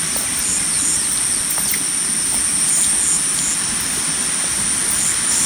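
Insects calling in the vegetation: a steady high-pitched buzz, with another insect chirping in short repeated pulses in a few brief runs.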